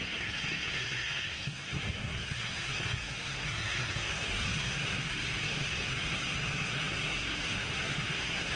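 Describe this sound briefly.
Helicopter in flight: the engine's steady whine over the low drone of the rotor, holding loud and even.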